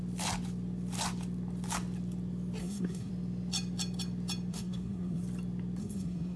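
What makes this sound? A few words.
knife chopping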